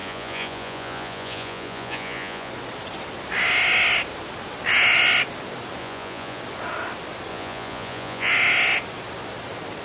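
A bird's harsh calls: three loud ones of about half a second each, around three and a half, five and eight and a half seconds in, with fainter calls between them and brief high chirps near the start.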